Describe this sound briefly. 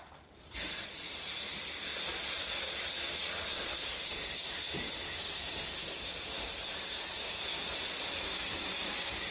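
Water sprayed from a hose nozzle onto the opened indoor unit of a wall-mounted air conditioner during cleaning, a steady hissing spray splashing off the unit into a plastic drain cover.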